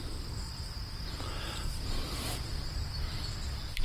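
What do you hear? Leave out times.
Crickets and other insects trilling steadily in a high, thin tone.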